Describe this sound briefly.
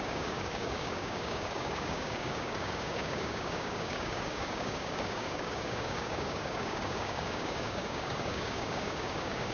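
Large waterfall: a steady, even rush of falling water with no change in level.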